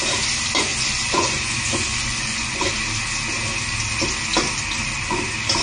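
Chopped ingredients sizzling in hot oil in a steel wok as they are sautéed toward browning. A metal spatula stirs them, with a few sharp scrapes and knocks against the wok.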